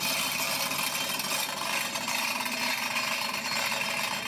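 A small electric hoist running steadily, its motor and gearing giving an even, fast clatter.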